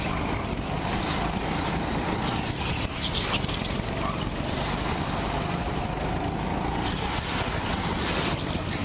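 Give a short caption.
Go-kart engine running hard, heard from on board the kart, its pitch slowly rising and falling as the kart slows for corners and accelerates out of them, under a loud rushing noise.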